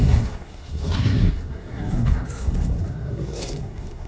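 Footsteps of a person walking over rough ground, with wind rumbling on the microphone. A faint steady hum comes in about three seconds in.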